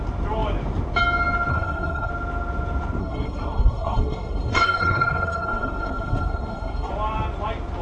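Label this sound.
bell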